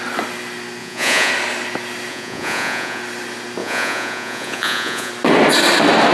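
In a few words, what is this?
breathing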